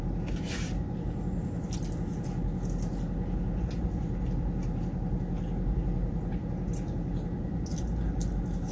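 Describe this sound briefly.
Eating sounds of someone chewing chili cheese fries: wet mouth clicks and smacks scattered throughout, over a steady low hum.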